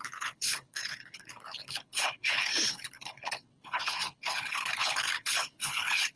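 Craft scissors cutting through a paper worksheet: a run of short, crisp snips, about two a second.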